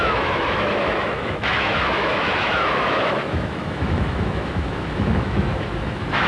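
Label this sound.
explosion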